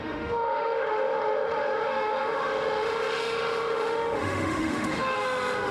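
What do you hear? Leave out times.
Norfolk Southern diesel locomotives on a loaded coal train sounding their air horn as they approach a grade crossing.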